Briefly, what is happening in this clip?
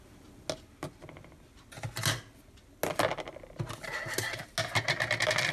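Plastic food-storage containers and their lids clattering and clicking as they are handled and pressed shut.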